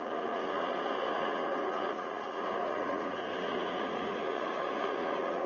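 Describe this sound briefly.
Yaesu FRG-8800 shortwave receiver tuned near 10140 kHz, putting out a steady garbled jumble of static and faint wavering tones: intermodulation products of Chinese shortwave broadcasts. The tuning is nudged a little as it plays.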